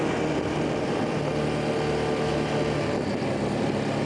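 A vehicle engine running steadily at an even pitch.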